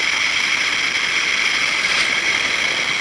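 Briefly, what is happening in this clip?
Steady faint hiss of still air and the camera's own microphone noise.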